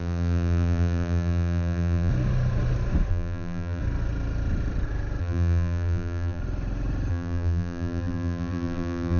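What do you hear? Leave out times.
Motorcycle engine running while riding, its pitch rising and falling with changes in speed, over a steady rushing noise.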